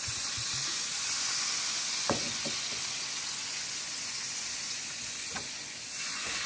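White wine sizzling steadily in a hot frying pan as it deglazes the browned fond, with a few sharp ticks in between.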